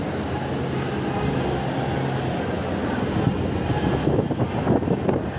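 Large evaporative air cooler's fan running: a steady rush of air over a low motor hum, with louder, uneven gusts on the microphone about four seconds in.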